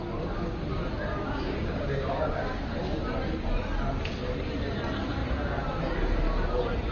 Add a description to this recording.
Still the same evening stroll, place in front of the church, the church bells toll a quarter to nine. In front of the 'Garage' people are chatting.